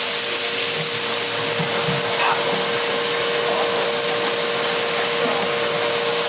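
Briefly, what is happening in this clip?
Boneless duck pieces sizzling as they are stir-fried in a wok, with a metal ladle scraping and clicking against the wok now and then. A steady hum runs underneath.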